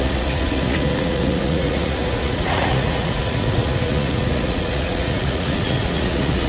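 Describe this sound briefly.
Steady machine whir and hiss with a faint held hum, and a few light clicks.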